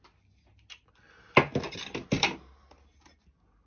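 A steel cold chisel set down into a galvanised steel toolbox: a light knock about a second in, then a quick run of metal clatters and knocks around the middle.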